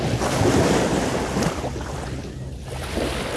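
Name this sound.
sea waves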